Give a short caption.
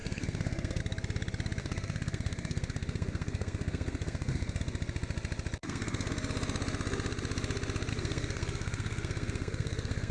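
Tractor engine running steadily with a fast, even chugging pulse. Its tone shifts abruptly a few times.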